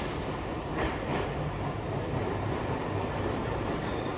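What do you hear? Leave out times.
Hiroden 700-series streetcar no. 701 approaching along street-running track, a steady rumble of its steel wheels on the rails with a few light clicks over the rail joints. A low hum grows stronger as it draws near.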